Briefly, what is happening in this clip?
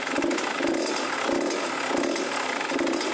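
Two-stroke engine of an HM Derapage supermotard with a 76 cc kit, heard at its aftermarket exhaust silencer.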